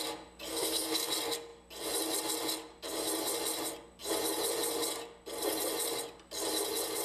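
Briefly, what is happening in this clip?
Hand thread chaser rasping as it cuts external threads on a spinning wooden tenon, with the lathe at slow chasing speed of about 320 rpm.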